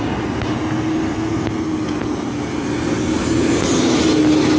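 Police car driving past, its engine hum and tyre noise growing louder as it comes close near the end, with a few sharp clicks.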